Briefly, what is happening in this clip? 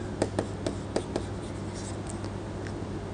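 Stylus writing on a tablet screen: faint irregular taps and scratches as the letters are drawn, over a low steady hum.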